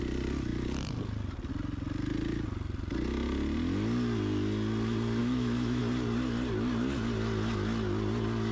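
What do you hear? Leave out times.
KTM 500 XCF-W's single-cylinder four-stroke engine running under way on a dirt trail.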